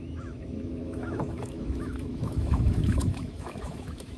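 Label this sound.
bird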